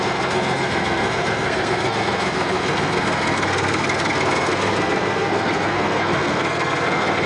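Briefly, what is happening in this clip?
Tractor engine running steadily with a dense rattling note.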